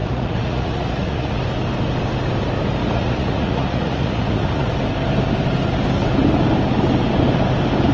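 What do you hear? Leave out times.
Heavy diesel engine of a wheel loader working under load as it pushes a dead KAMAZ log truck. It is a steady low drone that grows gradually louder as the machines come closer.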